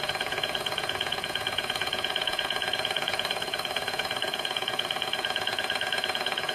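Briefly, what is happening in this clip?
Böhm HB7 In Line Runner model Stirling engine running.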